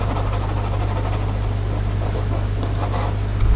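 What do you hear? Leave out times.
Pencil tip scratching across paper in quick back-and-forth shading strokes, in spells with short pauses, over a steady low hum.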